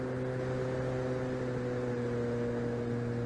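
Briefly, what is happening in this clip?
Electric motor and propeller of an E-flite Cessna 150 RC plane droning steadily at cruise throttle, heard from on board over a rush of air.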